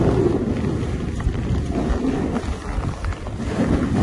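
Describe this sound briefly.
Wind rushing over the microphone of a camera carried by a skier moving downhill, with skis sliding on packed snow underneath.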